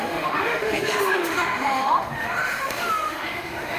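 Children's voices calling and chattering over one another, with adults talking among them; one high call rises sharply about two seconds in.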